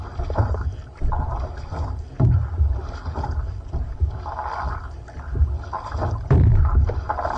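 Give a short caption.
Single-blade paddle strokes driving an outrigger canoe (va'a): a splash and rush of water with each stroke.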